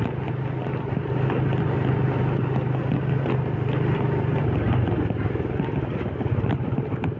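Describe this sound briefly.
Small motorcycle engine running steadily at low speed, with frequent rattles and clatter as the bike rides over a rough dirt path.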